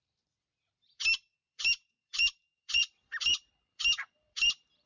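Female grey francolin calling: seven loud, shrill notes, evenly spaced about two-thirds of a second apart, starting about a second in.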